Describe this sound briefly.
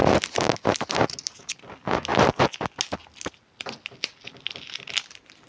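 Folded paper being handled and crinkled by hand.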